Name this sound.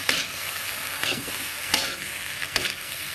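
stir-frying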